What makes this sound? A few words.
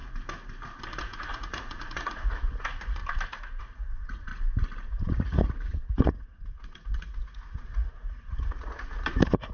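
paintball marker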